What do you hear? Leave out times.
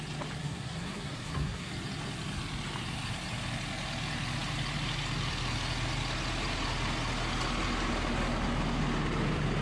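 A service truck's engine running with a low, steady hum, growing steadily louder as the truck approaches.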